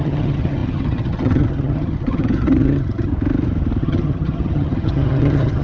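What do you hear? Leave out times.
Husqvarna 450 dirt bike's single-cylinder four-stroke engine running continuously while ridden along rocky singletrack, its note rising and falling with the throttle.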